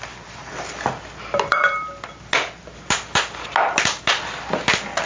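A spoon and a measuring cup tapping and clinking against a glass mixing bowl as crushed pineapple is added, a dozen or so sharp taps. One clink about one and a half seconds in rings briefly.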